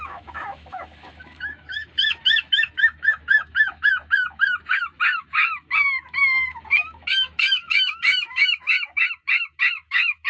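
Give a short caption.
Young puppy crying.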